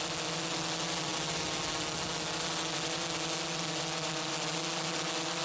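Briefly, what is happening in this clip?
A small drone's motors and propellers humming steadily, recorded from on board, the pitch wavering a little now and then as it hovers and drifts.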